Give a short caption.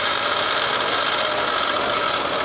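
Narrow vertical belt sander running steadily, with the rasp of a carbon fiber landing gear leg being ground against the moving belt.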